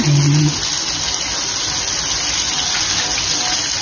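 Flour-coated squid rings deep-frying in hot oil in a shallow pan: a steady sizzling hiss.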